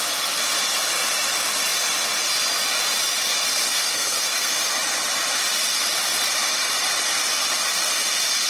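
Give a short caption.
Air ambulance helicopter sitting on the ground with its turbine engine running and main rotor turning: a steady high turbine whine over a rushing hiss, unchanging throughout.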